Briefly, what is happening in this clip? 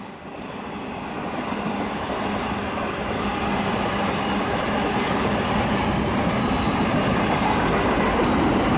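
Freight train wagons rolling past close by, their steel wheels rumbling steadily on the rails.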